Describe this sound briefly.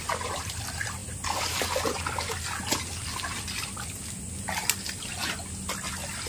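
Water trickling in a shallow muddy stream, with short intermittent splashes of feet wading through it.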